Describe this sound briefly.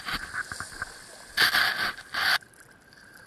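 Seawater splashing and sloshing around a camera dipped in and out of the sea.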